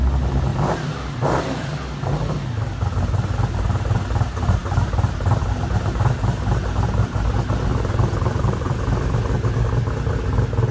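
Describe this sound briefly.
Twin-turbo 351 Windsor V8 (Dart Iron Eagle block, custom solid-roller cam) in a 1989 Ford Mustang LX running at idle through its stainless exhaust and Vibrant mufflers.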